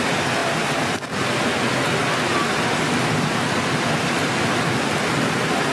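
Heavy rain falling steadily in a dense, even hiss, briefly dipping about a second in.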